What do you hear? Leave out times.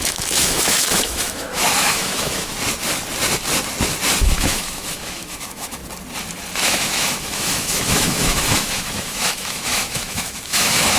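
Irregular rustling and crinkling of debris being gathered up by hand, with a few sharper knocks.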